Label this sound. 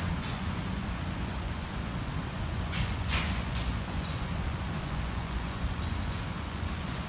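cricket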